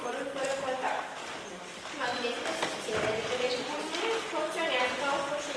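A girl's voice reading aloud from a paper in continuous speech.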